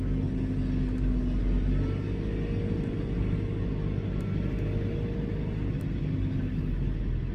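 John Deere 4066R compact tractor's four-cylinder diesel running under way, heard from inside the cab, with a steady low rumble and a whine that rises in pitch about one and a half seconds in and drops back about five and a half seconds in. Auto throttle is on, so engine speed is following how far the hydrostatic pedal is pressed.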